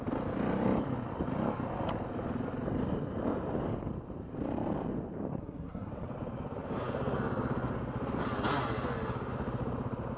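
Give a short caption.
KTM dirt bike engine running under way, its revs rising and falling with the throttle, with a few sharp knocks from the bike over rough ground.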